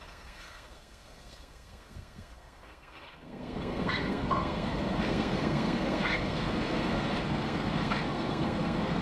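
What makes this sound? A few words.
diesel shunter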